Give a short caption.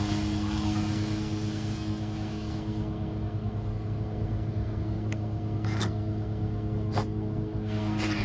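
Domestic cat purring steadily and close up while being stroked.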